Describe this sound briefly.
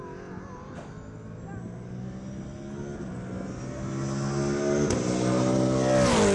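V8 Supercar race car's V8 engine approaching at racing speed, growing louder.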